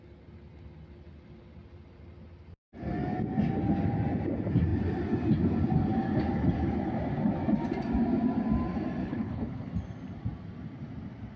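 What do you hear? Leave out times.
Articulated electric tram passing close by: rumble of wheels on rail with a motor whine that rises in pitch as it speeds up. Before it there is quieter street sound with a steady hum, and after it traffic noise.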